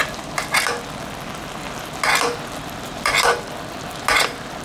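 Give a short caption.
Chicken thigh fillets frying in a frying pan with a steady sizzle.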